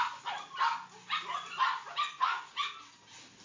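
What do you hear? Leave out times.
Several small caged dogs yipping, barking and whining in quick, overlapping calls at feeding time as a bowl of dry food is brought to them.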